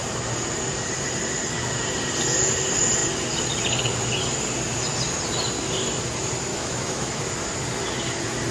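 Steady background hum and hiss of a tropical greenhouse interior, with a few faint high chirps about two and a half to five and a half seconds in.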